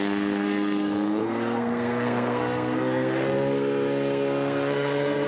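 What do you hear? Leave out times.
Portable fire pump's engine revving hard and held at high revs while it pumps water through the attack hoses.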